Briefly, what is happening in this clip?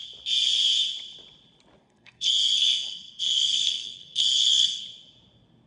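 System Sensor SpectrAlert Advance fire alarm horns sounding the temporal-3 pattern, the standard evacuation signal: three short high-pitched blasts, a pause.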